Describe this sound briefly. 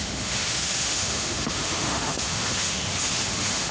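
Wind buffeting the microphone in a steady rumbling rush.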